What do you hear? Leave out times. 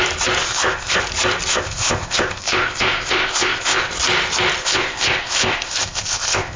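Kitchen knife shredding a head of cabbage on a cutting board.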